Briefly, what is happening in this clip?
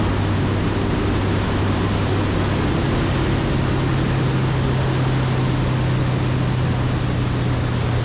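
Mercury outboard motor running steadily as the boat cruises under way.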